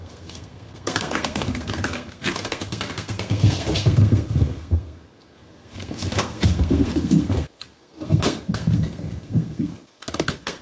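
Rapid clicking and skittering on a hard vinyl floor in several bursts with short pauses: a cat's claws scrabbling as it chases a small ball across the floor, with dull thumps underneath.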